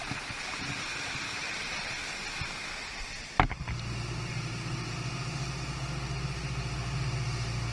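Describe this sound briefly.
Standing-wave surf machine: water rushing over the ride surface, driven by its pumps, with a steady deep hum beneath.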